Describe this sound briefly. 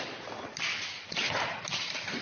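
Dense, irregular clicks and knocks, many hard short impacts in quick succession.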